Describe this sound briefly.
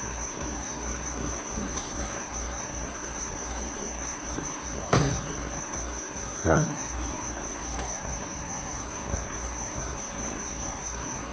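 A cricket trilling steadily in a high, even pulse throughout, with a few light clicks and knocks from a screwdriver working the terminal screws of a plastic lamp holder.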